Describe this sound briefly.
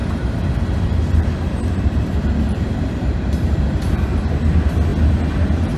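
Freight train of open hopper cars rolling past at a crossing: a steady low rumble of steel wheels on rail, with frequent irregular clicks and clanks as the wheel trucks pass over rail joints.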